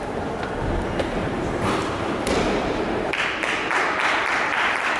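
Audience clapping in a reverberant sports hall, starting about three seconds in, after a few dull thuds.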